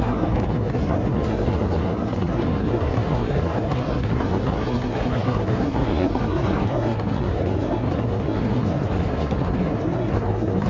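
Wind buffeting the microphone: a loud, steady rushing rumble, heaviest in the low end, with no let-up.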